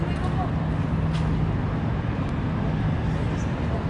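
Steady low rumble of city traffic, with faint voices of people nearby and a few small clicks.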